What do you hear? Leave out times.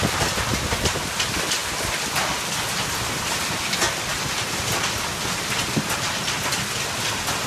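Hailstorm: a dense, steady hiss of hail and rain coming down, with scattered sharp ticks of hailstones striking.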